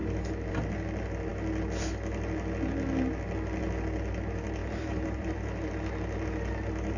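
Steady low mechanical hum, with a few faint clicks and a brief rustle about one and a half seconds in.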